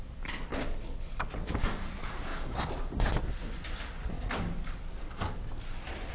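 Light handling noises: scattered small clicks, knocks and rustles, with one sharper knock about three seconds in.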